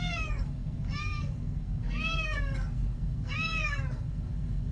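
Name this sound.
cat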